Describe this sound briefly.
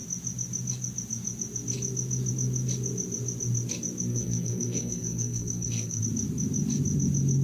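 Crickets chirping in a steady, rapidly pulsing high trill.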